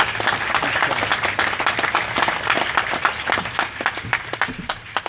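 Applause from a small crowd, with individual hand claps distinct, thinning out and fading near the end.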